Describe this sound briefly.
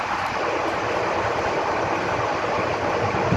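Indian Railways express passenger coach running at speed on the track: a steady rush of wheel-and-rail running noise.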